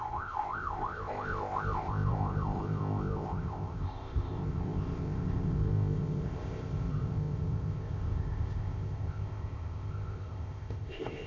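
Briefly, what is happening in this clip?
A fast yelping siren.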